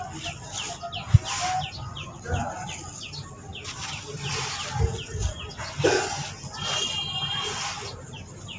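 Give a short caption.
Small charcoal chunks crushed and crumbled between bare fingers onto a powdery heap, a rapid run of crisp little crunches and gritty crackles. Birds chirp now and then in the background.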